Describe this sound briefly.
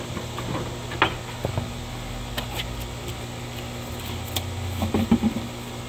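Steel lug nuts clicking and clinking as they are spun off a wheel stud by hand and handled, a scatter of light metallic clicks, over a steady low hum.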